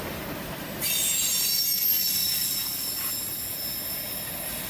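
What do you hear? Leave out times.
Freight train of tank cars and covered hoppers rolling past on a curve: a steady rumble of wheels on rail with clickety-clack.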